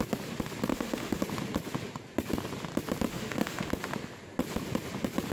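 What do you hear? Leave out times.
Aerial fireworks firing in rapid volleys.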